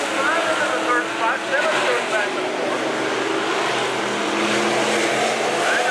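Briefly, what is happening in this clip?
A pack of IMCA sport modified dirt-track race cars with V8 engines racing together, the many engines overlapping and rising and falling in pitch as the drivers lift and get back on the throttle through the turns.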